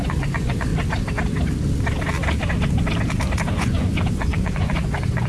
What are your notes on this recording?
Au bord du lac d'Annecy, les grèbes dans la roselière des Avollions, bruits de bateaux.